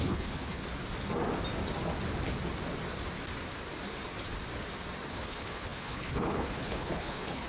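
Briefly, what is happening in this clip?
Tropical thunderstorm: steady rain falling throughout, with thunder.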